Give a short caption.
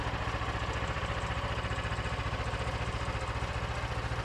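Small petrol engine of a portable bandsaw mill running steadily at idle.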